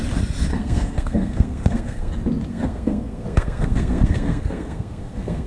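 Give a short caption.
Wind buffeting the microphone as a low, uneven rumble, with a few soft thumps of footsteps on bare concrete.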